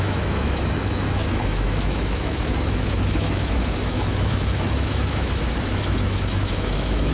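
Arc welding on a tram rail: the continuous crackle and hiss of the welding arc over the steady low drone of an engine running.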